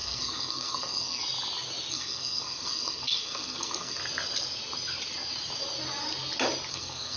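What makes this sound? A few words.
simmering curry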